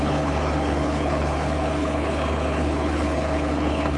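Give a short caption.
Mini skid steer's engine running steadily at a constant speed, with a steady low hum.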